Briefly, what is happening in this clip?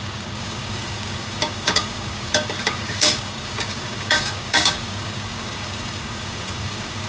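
Bihon noodles being stirred and tossed in a stainless steel pot, the cooking utensil clacking against the pot now and then with sharp, irregular knocks over a steady frying sizzle.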